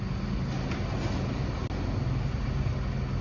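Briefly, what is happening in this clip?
Truck-mounted crane's engine running steadily, powering the hydraulic crane as it lifts a shipping container.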